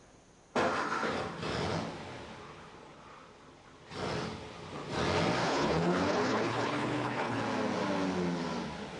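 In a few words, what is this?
car engine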